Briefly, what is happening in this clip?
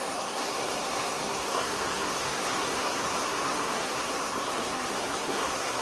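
Hand-held hair dryer blowing steadily.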